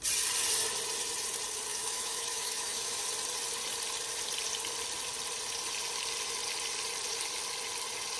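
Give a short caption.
Tomato liquid poured into hot oil and fried onions in a stainless steel pot, hissing and sizzling steadily.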